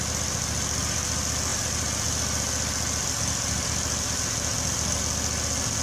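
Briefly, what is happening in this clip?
Norwood LumberMate LM29 portable sawmill's gasoline engine idling steadily.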